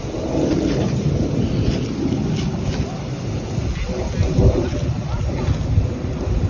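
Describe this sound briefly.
Wind buffeting a phone microphone outdoors: a low, uneven rumble.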